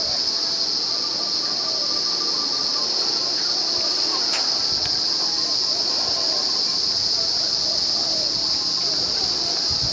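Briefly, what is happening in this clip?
A steady, high-pitched insect chorus, droning without a break.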